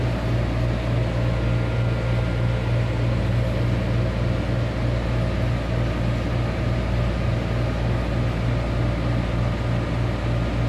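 Steady low mechanical hum with an even hiss, unchanging throughout: the background drone of a running appliance or fan in the room.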